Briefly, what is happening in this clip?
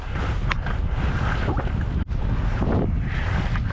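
Wind buffeting the microphone in a steady low rumble while skiing downhill, with skis hissing over the snow in swells that rise and fall through the turns.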